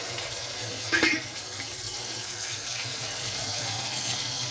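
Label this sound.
cookware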